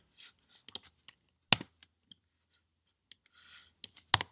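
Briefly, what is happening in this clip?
Computer keyboard keystrokes and clicks, irregular single taps rather than steady typing.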